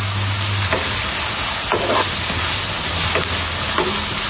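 Chopped onions and curry leaves sizzling steadily in oil in a pan on a low flame, with a wooden spatula scraping the pan a few times.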